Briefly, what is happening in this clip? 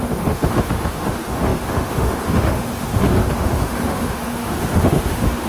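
Twin Mercury 300 outboard engines running at speed with a steady hum, under the rush of the boat's wake and wind buffeting the microphone.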